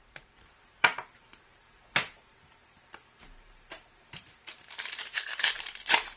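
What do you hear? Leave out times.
A foil trading-card pack being torn open.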